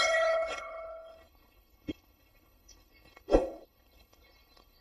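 A metal object struck once, ringing with several clear tones that fade over about a second and a half. About three and a half seconds in comes a single dull knock, with faint bird chirps around it.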